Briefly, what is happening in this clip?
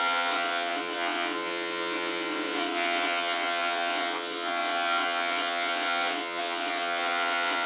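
Pégas 21-inch precision scroll saw running and cutting a wooden blank, a steady buzzing hum from the reciprocating blade with the scratchy sound of the cut on top.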